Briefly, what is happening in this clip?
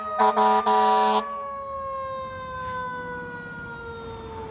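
Fire rescue truck's siren rising.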